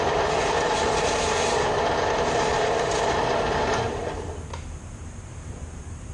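Klutch 4x6 metal-cutting bandsaw running in horizontal mode, its blade cutting through metal stock with a steady rasping drone. The cutting noise drops away about four seconds in, leaving a faint hum.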